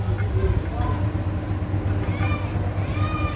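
A cat meowing faintly in the background, a few short calls that rise and fall in pitch, over a steady low hum.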